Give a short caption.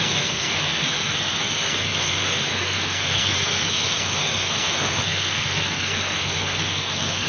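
Air-powered paint spray gun hissing steadily as it sprays paint onto car body panels.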